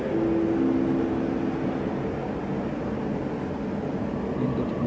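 KRL electric commuter train running, heard from inside the carriage as a steady rumble. Over the first two seconds a motor whine steps down in pitch.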